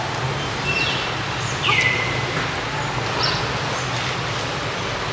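Outdoor forest ambience: a steady low hum under a soft background haze, with a few short whistled calls that fall in pitch, the clearest about one and a half seconds in.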